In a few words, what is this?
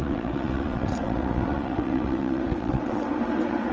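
jet engine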